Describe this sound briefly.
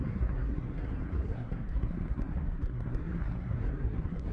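Wind rushing over the microphone of a Yamaha MT-03 motorcycle at highway cruising speed, with the bike's engine and tyre noise beneath it, steady throughout.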